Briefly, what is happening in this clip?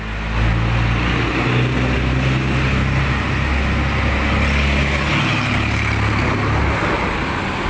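Road traffic with heavy trucks driving past close by, their diesel engines running with tyre noise over the road.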